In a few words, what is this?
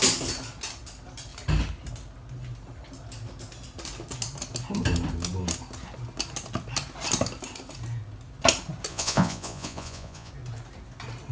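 dog claws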